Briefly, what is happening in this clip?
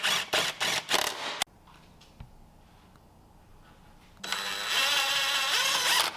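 Cordless impact wrench hammering bolts tight on a car's underbody, in repeated bursts.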